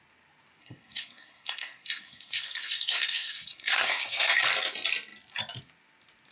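Crinkling and tearing of a foil baseball card pack wrapper being opened, with cards rustling as they are handled. It comes as crackly bursts that start about half a second in and stop about five and a half seconds in.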